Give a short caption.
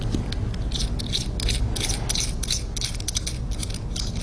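Ratcheting wrench clicking rapidly and unevenly as it backs off the upper stem nut on a Cla-Val CRL pilot's sensing chamber and stem assembly.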